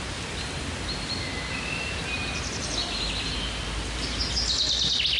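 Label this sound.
bird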